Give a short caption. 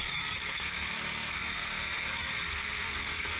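Racing kart engine heard from the onboard camera, pulling hard out of a hairpin and along the straight.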